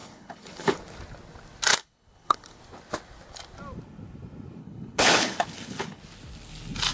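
A 12-gauge shotgun firing a single round of 00 buckshot, one sharp loud crack just after the start, followed by a few smaller sharp knocks over the next few seconds. A burst of noise about a second long comes near the end.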